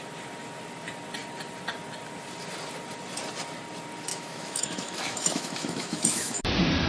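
Light, irregular clicking taps, growing busier, typical of a puppy's claws pattering on a hard floor. Near the end they give way abruptly to a louder, steady rushing noise.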